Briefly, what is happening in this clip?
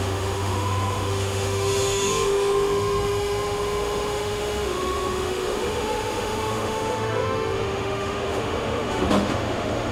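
Interior running sound of a Tobu 6050-series electric train near the cab: a steady low hum with a whine from the TM-63 traction motors, and the air conditioning running.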